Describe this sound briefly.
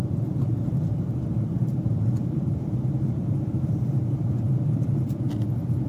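Steady low roar of a Boeing 777-200ER airliner in flight, heard inside the cabin: engine and airflow noise.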